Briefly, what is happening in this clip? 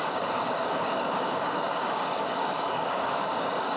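A gas brazing torch's flame hisses steadily as it heats a copper pipe joint on an AC compressor's accumulator for brazing.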